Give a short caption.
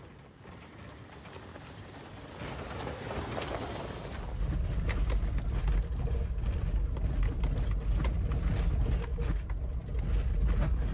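2018 Toyota 4Runner TRD Off-Road driving slowly over a rocky dirt trail, tyres crunching over loose stones with many small clicks and knocks.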